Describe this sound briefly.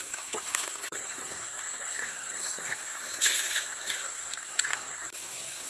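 Water running over rocks in a stream, with scattered clinks and taps of metal pans and a ladle being handled.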